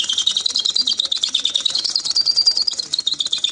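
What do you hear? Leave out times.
Köhler tin toy bird chirping.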